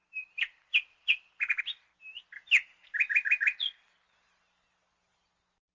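A bird chirping: a run of sharp, high chirps and short trills, ending in a quick series of about five repeated notes, then fading out.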